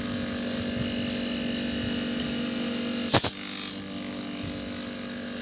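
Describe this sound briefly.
Refrigerator piston compressor, its shell cut open, running on a test with a steady hum after its cylinder-head bolts were tightened, being checked for restored compression.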